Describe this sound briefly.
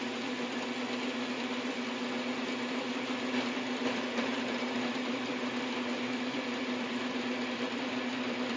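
South Bend 9-inch lathe running steadily under a cut as the tool turns down an aluminum pulley: a steady motor and belt hum with the hiss of cutting.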